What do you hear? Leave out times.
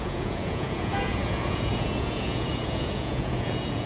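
Heavy city street traffic at close range: vehicle engines running alongside.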